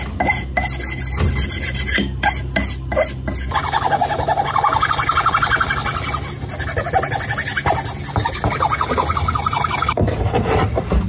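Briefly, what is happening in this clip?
Hand abrasive work, filing or rubbing with an abrasive.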